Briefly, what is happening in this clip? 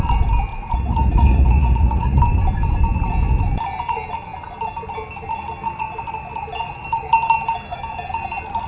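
Many livestock bells clanking together continuously, as from a flock of belled goats or sheep.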